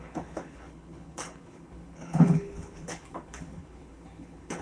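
Porcelain toilet being lifted and moved by hand: a scatter of light knocks and clunks, with one louder low thud about two seconds in.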